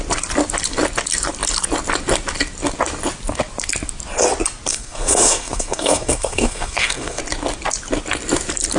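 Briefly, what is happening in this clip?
Eating sounds: biting and chewing whole shrimp in a spicy red sauce.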